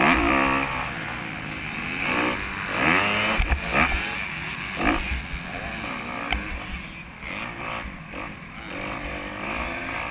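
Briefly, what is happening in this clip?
Kawasaki 250 motocross bike's engine racing hard on the track, its pitch rising and falling over and over as the rider opens and rolls off the throttle and shifts through the gears, with wind rumble on the microphone.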